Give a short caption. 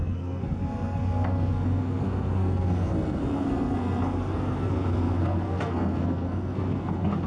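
Volvo EC210B crawler excavator's diesel engine running under working load, its pitch and level swelling and easing as the hydraulics dig, swing and dump.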